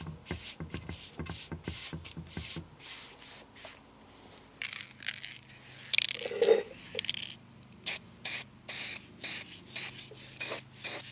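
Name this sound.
scraping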